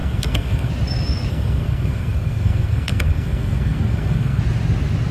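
Steady low outdoor rumble, like distant traffic or wind on the microphone. It is broken by three pairs of sharp clicks a little over two seconds apart, and a brief high chirp comes about a second in.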